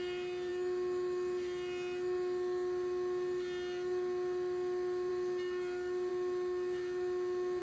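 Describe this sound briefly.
Table-mounted router running with a steady high whine.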